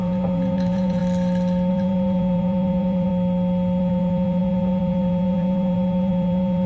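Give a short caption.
Steady hum from an EVH 5150 guitar combo amplifier left on with the guitar plugged in and not being played.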